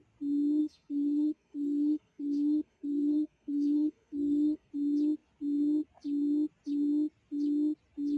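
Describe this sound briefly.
Recorded quail call played through a loudspeaker as a lure at a trap.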